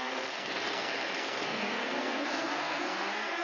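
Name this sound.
race car engine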